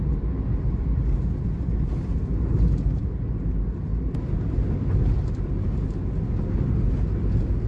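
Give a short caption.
Steady low rumble of tyres and engine inside the cabin of a car cruising on a concrete-surfaced toll road.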